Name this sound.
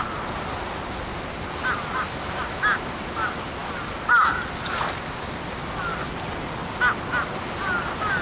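crow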